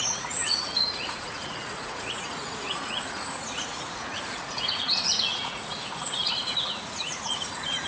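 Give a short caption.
Several songbirds singing and calling at once: quick chirps, twitters and short sweeping notes throughout.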